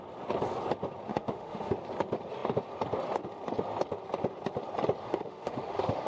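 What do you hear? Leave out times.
Alpine slide sled running fast down its trough track, a continuous dense rattling rumble of the sled on the track.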